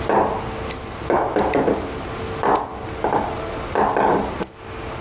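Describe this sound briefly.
Small metallic clicks and clinks of stainless-steel sampler parts and a seal pick being handled while seals and O-rings are pried off.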